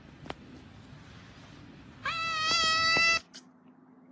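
A domestic cat gives one long, drawn-out meow, an "aaa" that rises at the start and then holds on one pitch for about a second, a little over two seconds in. A faint click comes just before it.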